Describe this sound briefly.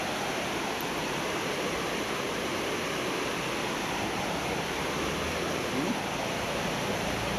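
Rushing mountain river whitewater: a loud, steady rush of water.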